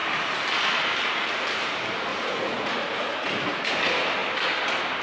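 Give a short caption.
Ice hockey play in a rink: about five sharp knocks and thuds of puck, sticks or players against the boards.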